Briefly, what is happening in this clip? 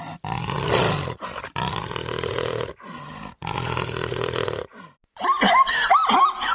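Three animal calls in turn.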